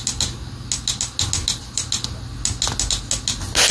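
Keys on a low-profile computer keyboard clicking in quick, uneven taps, several a second, with a short scrape about three-quarters of the way through.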